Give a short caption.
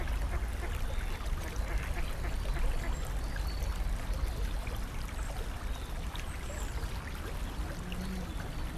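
Steady trickling, rushing water, with a low rumble underneath.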